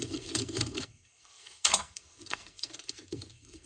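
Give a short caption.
Hand tool clicking and scraping against the carbon brush holder of a Samsung washing machine's Nidec drive motor while the worn brush is being worked out.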